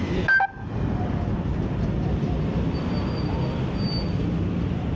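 Steady rumble of motor vehicle engines and road traffic. A brief, loud sound comes about half a second in.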